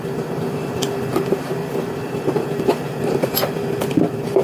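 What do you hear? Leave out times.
Hand-stitching a leather scabbard: scattered light clicks and taps of steel needles and needle-nose pliers working thread through the leather.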